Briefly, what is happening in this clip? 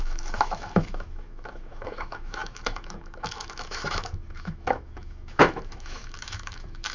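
A trading-card box being opened by hand. After a quiet start there are light knocks of cardboard being handled.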